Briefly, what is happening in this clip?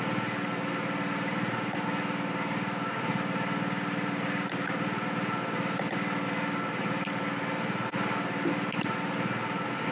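Sparse computer keyboard keystrokes and mouse clicks, about ten short clicks spread unevenly over the stretch, over a steady low hum.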